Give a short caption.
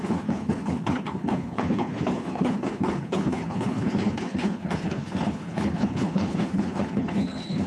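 Carnival street percussion band drumming a fast, dense, driving rhythm.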